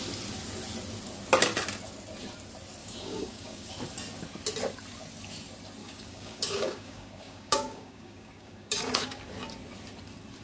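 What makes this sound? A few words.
cooking pot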